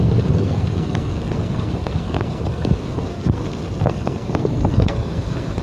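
Hailstorm: a steady hiss of falling hail and rain, with irregular sharp clicks of single hailstones striking the hard ground.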